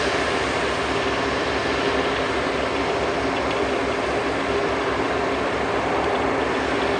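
Two BNSF diesel-electric locomotives running at the head of a coal train, a steady engine drone with a low, even throb and a held hum.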